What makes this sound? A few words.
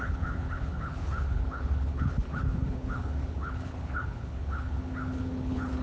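bird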